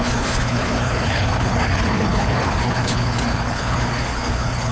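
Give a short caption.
American Standard Silver Series heat pump outdoor units running: a steady compressor hum with several level tones.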